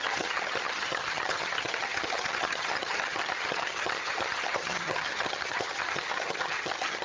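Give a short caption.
Audience applauding: many people clapping together, sustained and loud.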